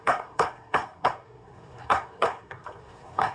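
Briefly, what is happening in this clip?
A steel spoon and a wire balloon whisk clinking against a glass mixing bowl and a ceramic bowl as warm water is spooned into a ghee-and-flour batter.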